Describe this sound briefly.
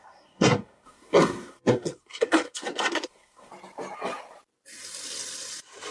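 Hand-washing clothes at a bathroom sink: a few sharp knocks and clicks as a plastic detergent bottle is handled and poured.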